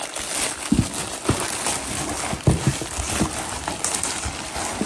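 Plastic bags and bubble wrap crinkling and rustling as a heavy engine is worked out of a cardboard box, with a few dull knocks, the loudest about one and a half and nearly three seconds in.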